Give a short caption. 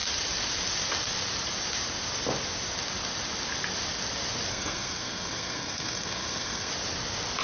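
Steady sizzling, frying sound from a toy cooking stove whose pot gives off mist.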